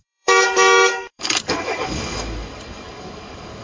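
A car horn honks for about half a second after a sharp click. A second sharp hit follows, then a low rumble that fades into a hiss.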